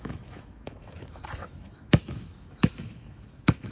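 Basketball bouncing on a red rubberized outdoor court: three sharp bounces about three quarters of a second apart in the second half, after fainter footsteps and scuffs.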